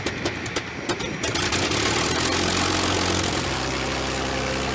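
P-51 Mustang's Merlin V-12 piston engine starting up: a run of irregular pops as it catches, then running steadily.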